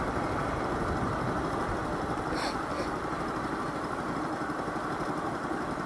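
Daelim Witty 100 carbureted small scooter running steadily under way, its engine and road noise making an even rumble, with a brief click about two and a half seconds in.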